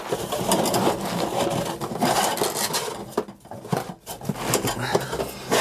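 Gear being rummaged and dragged about in a pickup bed: irregular rubbing and scraping with knocks, over a steady low hum.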